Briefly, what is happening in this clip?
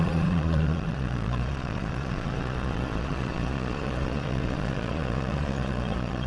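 Off-road 4x4 driving along a track.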